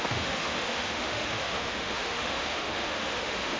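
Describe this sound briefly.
Steady rushing of a waterfall.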